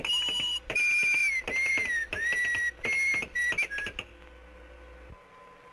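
A quick tune of high, whistle-like notes: about eight held notes, some gliding slightly down or up, with sharp clicks between them. It stops about four seconds in, leaving a faint steady hum.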